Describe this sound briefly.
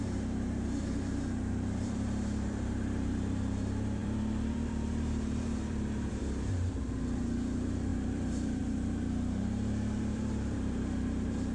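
ATV engine running steadily while under way on a dirt trail.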